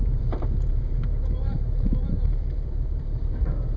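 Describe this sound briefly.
Jeep Cherokee XJ engine running at low revs as it crawls over a rutted, rocky dirt trail, a steady low rumble with occasional knocks.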